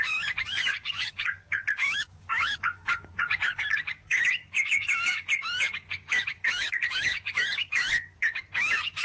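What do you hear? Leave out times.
Yellow-vented bulbuls (trucuk) chattering noisily, a dense, overlapping stream of bubbly chirps and whistles with a few short breaks. It is a lure-call recording, played to draw in wild bulbuls.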